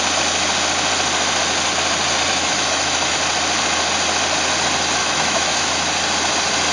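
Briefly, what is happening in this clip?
Tractor engine running steadily, driving a grain cart's unloading auger as it pours shelled corn into a semi grain trailer.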